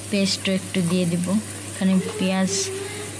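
Onions and spices frying in oil in a non-stick pan, a steady sizzling hiss under the talk, as ginger paste is spooned in and stirred with a wooden spatula.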